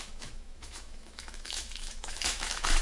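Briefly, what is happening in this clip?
Trading-card pack wrappers being torn open and crinkled by hand, in several bursts of rustling with short pauses between.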